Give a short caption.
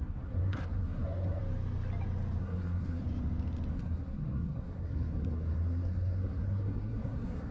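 Scania S770's 16.4-litre V8 diesel engine running under way, heard inside the truck cab as a steady low drone.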